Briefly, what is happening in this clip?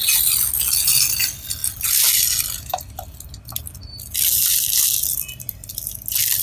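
Plastic food-prep gloves rustling and crinkling as hands handle and rub seasoning into raw pork belly in a ceramic bowl, in bursts with short pauses. A few sharp clinks of a spoon against the bowl.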